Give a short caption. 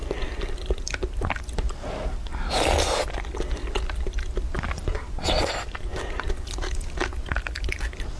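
Close-miked eating sounds of a person taking soft steamed egg custard off a wooden spoon and chewing it.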